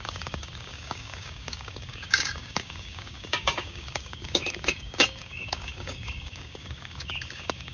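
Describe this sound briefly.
Rain falling steadily on the tent, with scattered light clicks, taps and clinks as a camping lantern and a screw-on gas canister stove are handled on a metal folding table.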